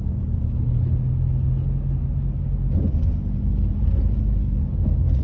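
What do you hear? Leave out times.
Car cabin noise while driving on a rain-wet road: a steady low rumble of engine and tyres.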